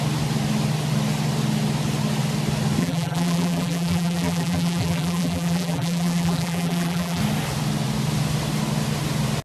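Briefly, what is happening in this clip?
Motorboat engine running steadily at cruising speed.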